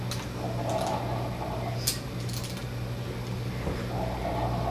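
Small clicks and light scraping as screws are worked out of a laptop LCD panel's side brackets with a screwdriver, with a sharper click about two seconds in and a few quick ticks right after, over a low steady hum.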